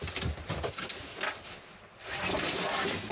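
A cardboard shipping box being handled and lifted: scattered light rustles and taps, then louder cardboard rustling with a couple of sharp knocks near the end.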